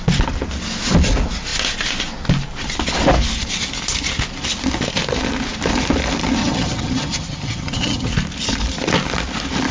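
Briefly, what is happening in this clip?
Hands squeezing and crumbling blocks of reformed gym chalk, giving a crunchy, gritty crackle with frequent sharp snaps as chunks break apart.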